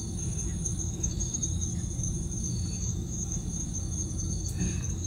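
Insects trilling steadily in several high, even tones over a low steady rumble.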